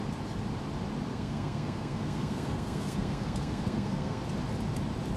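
Cabin noise of the superconducting maglev train accelerating, about 135 to 165 km/h: a steady, loud, low rumble.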